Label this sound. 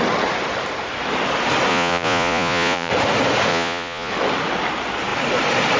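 waves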